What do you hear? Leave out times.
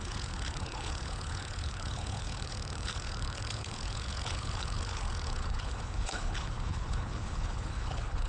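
Trek 5500 carbon road bike rolling slowly over a concrete path, a steady low rumble of the tyres and ride.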